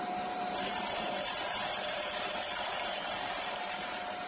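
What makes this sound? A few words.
wood lathe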